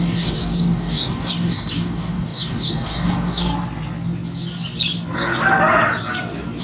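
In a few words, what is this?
birds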